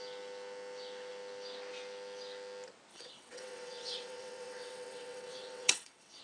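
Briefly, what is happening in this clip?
Modified microwave-oven transformer driving a homemade copper-wire soldering iron: a steady electrical hum with faint crackles from the joint.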